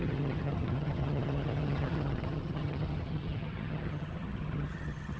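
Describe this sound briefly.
Engine of a Toyota Hilux 2.4 diesel pickup running steadily under load while driving on soft sand, with small rattles and ticks.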